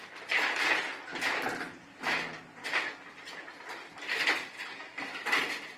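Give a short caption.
Wire being worked at a semiautomatic chain-link fence machine: a series of sharp metallic clicks and clanks.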